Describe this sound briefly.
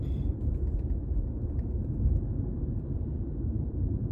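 Car's engine and road rumble heard from inside the cabin while driving, low and steady.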